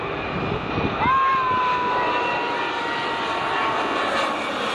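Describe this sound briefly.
Airbus A330-900neo's Rolls-Royce Trent 7000 jet engines passing low overhead on landing approach: a steady loud rush.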